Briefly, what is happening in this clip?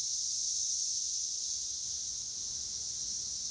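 Chorus of Brood X periodical cicadas singing in the treetops: a continuous, high-pitched buzzing drone that slowly swells and eases a few times.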